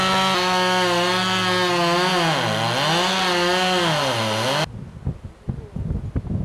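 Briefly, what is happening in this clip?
Chainsaw revving up and down in several bursts.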